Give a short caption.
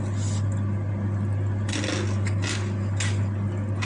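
Close-up eating sounds: chewing and small mouth clicks.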